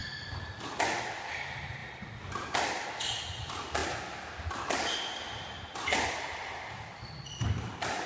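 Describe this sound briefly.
Squash rally.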